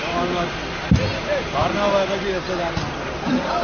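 A volleyball gives one sharp, loud thump about a second in, over crowd chatter.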